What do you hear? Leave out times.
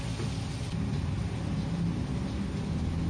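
Wooden spatula stirring onions and garlic sautéing in a metal wok.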